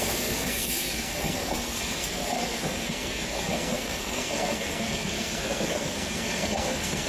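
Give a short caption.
A rake of LHB passenger coaches runs past at speed: a steady rumble of wheels on rail with rhythmic clatter over the rail joints.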